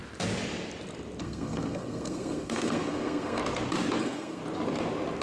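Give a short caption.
Pool balls on a table.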